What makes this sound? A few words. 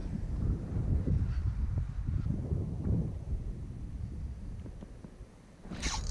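wind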